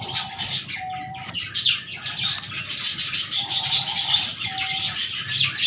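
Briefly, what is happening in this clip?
Baby parrot chick begging for food: rapid, continuous high-pitched chirping with a few brief pauses.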